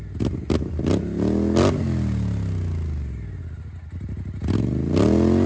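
2023 Polaris Scrambler XP 1000 S ATV's twin-cylinder engine being revved through a freshly installed HMF dual exhaust. It gives several quick, sharp throttle blips in the first two seconds and drops back to idle, then a longer rev climbs near the end.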